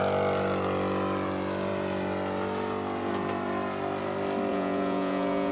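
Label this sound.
model aeroplane engine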